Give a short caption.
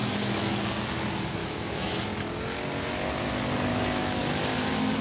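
Engines of several stock cars racing on a dirt oval track, running hard together, their pitch rising and falling as they accelerate and lift through the corners.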